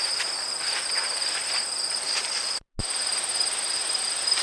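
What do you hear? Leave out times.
Crickets chirring steadily in the garden at two high pitches at once, over a faint outdoor hiss.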